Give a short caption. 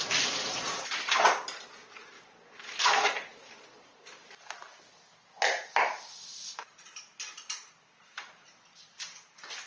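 Dishes being washed at a kitchen sink.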